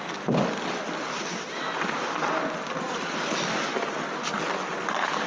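Outdoor ice hockey play: a steady rushing noise of skates and wind, with scattered clacks of sticks and puck and one loud knock about half a second in.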